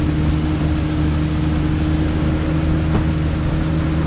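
A boat's engine running steadily at low speed, an even hum with no change in pitch.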